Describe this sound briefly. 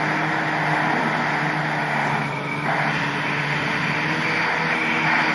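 Yamaha SuperJet stand-up jet ski's two-stroke engine running under way, with water rushing and spraying against the hull.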